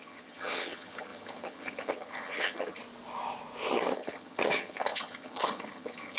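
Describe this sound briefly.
Close-miked eating: a person biting into fried Spam and chewing, with many irregular short crunches and mouth clicks.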